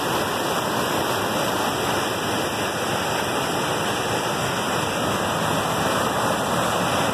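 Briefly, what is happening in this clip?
Floodwater rushing through a swollen, muddy creek and churning over rocks: a steady noise of white water.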